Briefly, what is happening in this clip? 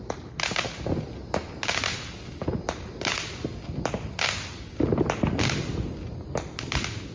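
Consumer fireworks and firecrackers going off around the neighbourhood: an irregular string of sharp bangs and pops, sometimes several in quick succession.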